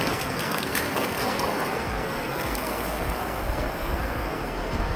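Small waves washing in over wet beach sand at the water's edge, a steady wash, with a low rumble of wind on the microphone from about two seconds in.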